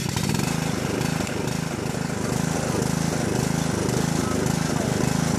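Red riding lawn mower's engine running steadily after a fresh start, with the throttle pushed forward; it steps up in loudness right at the start and then holds an even, fast pulsing note.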